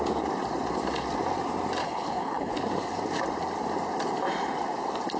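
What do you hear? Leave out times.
Wind buffeting the microphone over water lapping against a small boat, a steady rushing noise with low rumbling gusts and a few faint clicks.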